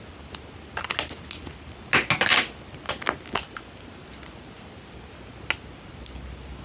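Lipstick tubes and caps clicking as they are handled and uncapped: a quick run of sharp clicks from about half a second in, the loudest near the middle, then two faint ticks later.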